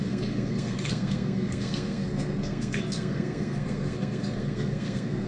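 People eating with their hands: many small wet clicks of chewing and lip-smacking, with fingers picking at fried chicken and rice. A steady low hum runs underneath.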